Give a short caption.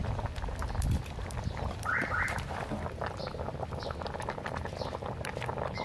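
Wood fire crackling in a small folding metal camp stove, with scattered sharp pops.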